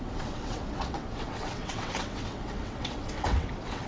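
Clear plastic wrap crinkling and rustling as a paper-wrapped cardboard box is handled, with scattered light clicks and a sharper knock about three and a half seconds in.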